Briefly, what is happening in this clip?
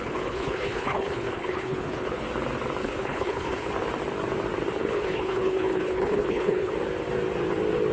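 Cars and motorcycles driving through floodwater on a street, tyres sloshing and engines running over a steady wash of heavy rain and water.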